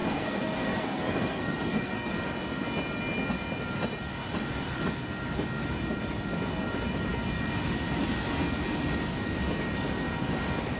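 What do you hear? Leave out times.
Union Pacific freight train rolling past, a steady rumble with wheel clatter over the rails, while the grade-crossing bell rings throughout.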